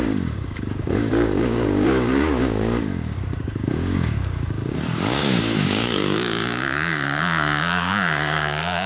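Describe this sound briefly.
Single-cylinder four-stroke Honda CRF250R dirt bike engine revving up and down through the throttle as it is ridden.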